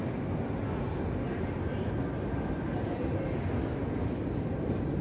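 Train running through an underground station platform, a steady low rumble, with people talking indistinctly.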